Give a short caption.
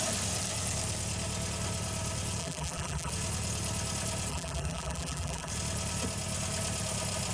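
Ford Anglia's four-cylinder engine idling at the kerb, a steady low rumble.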